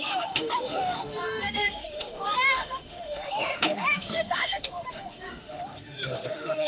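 Many children's voices talking and calling out over one another, with a few sharp clicks among them.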